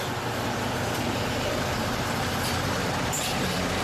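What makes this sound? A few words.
vehicle engine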